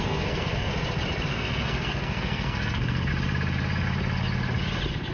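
Tamiya Super Clod Buster RC monster truck running, its twin 550 brushed electric motors driving it, with a steady low rumble throughout.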